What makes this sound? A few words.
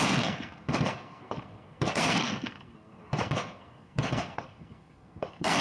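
gunshot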